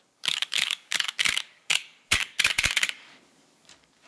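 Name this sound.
mechanical keyboard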